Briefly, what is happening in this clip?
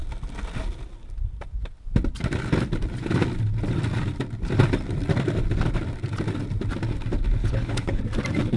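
Onda longboard's large wheels rolling along a concrete path.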